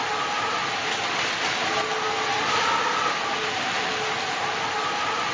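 A miniature DIY chaff cutter driven by a small electric motor, running steadily with a rattling hiss. A whine at several pitches swells and fades every couple of seconds.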